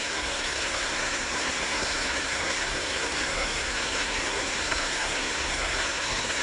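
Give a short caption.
Flowing water rushing steadily and evenly, with no breaks.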